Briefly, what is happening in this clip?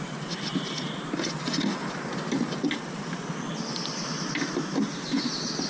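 Sharp plastic clicks and knocks as the bulb sockets of a Daewoo Nubira's rear tail light assembly are twisted and handled. There are about eight irregular clicks.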